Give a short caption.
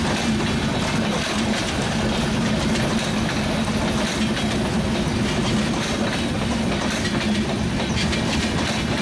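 Passenger train coaches rolling past close by without stopping: a loud, steady running noise of wheels on rail with the clickety-clack of wheels over the rail joints.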